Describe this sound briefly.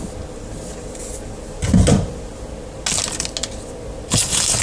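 Kitchen handling noises.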